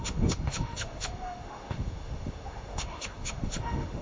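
Background voices with two quick runs of sharp clicks, about four a second: six near the start and four more about three seconds in.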